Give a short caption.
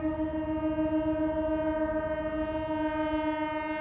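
Indian Railways MEMU electric train sounding its horn as it approaches: a brief toot.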